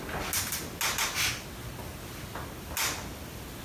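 White plastic spoon stirring glue and water in a bowl, knocking against the bowl in a few short clicks: one about half a second in, a quick cluster around one second, and one near three seconds.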